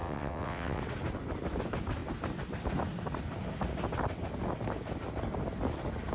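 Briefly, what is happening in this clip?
Passenger train running along the line, its wheels clicking and clattering over the track under a steady rumble and rush of rolling noise.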